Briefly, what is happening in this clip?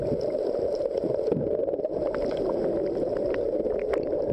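Steady, muffled rushing and gurgling of water, heard through a camera held underwater.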